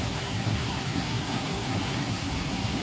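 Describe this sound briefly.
A flooded hill stream rushes steadily over rocks.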